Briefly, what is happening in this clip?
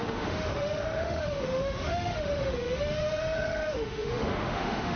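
FPV racing quadcopter (xRacer 220 with Cobra 2206 2100kv brushless motors on 4S) in flight, its motors and propellers whining in a pitch that rises and falls again and again with the throttle, over a rush of air noise on the onboard camera's microphone.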